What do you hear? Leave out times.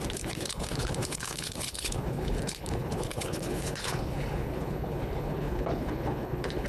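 Plastic crackling and clicking from an HP 564 ink cartridge being unwrapped and handled.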